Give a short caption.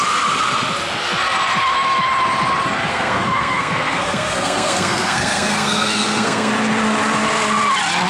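Drift car engines running at high revs, their pitch swinging up and down again and again as the throttle is worked through the slide, with tyres squealing and skidding.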